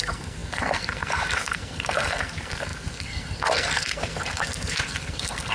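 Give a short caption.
Bare feet wading through shallow muddy water, with irregular splashing and sloshing.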